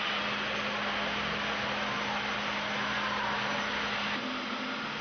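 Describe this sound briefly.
Steady hum and hiss of a model train exhibition hall, with a model freight train running along the layout track.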